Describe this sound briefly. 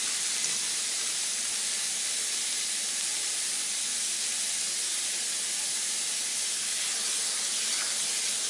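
Broth-and-cornstarch sauce sizzling steadily in a hot skillet as it thickens.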